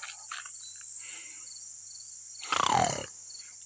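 Steady high-pitched insect chorus. Near the end it is cut across by one short, loud, rough cry lasting about half a second, falling in pitch.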